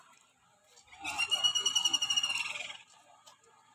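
A high, trilled whistle lasting about two seconds, starting about a second in and dipping slightly in pitch as it ends.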